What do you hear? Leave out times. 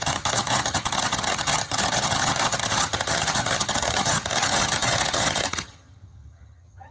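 Fireworks crackling.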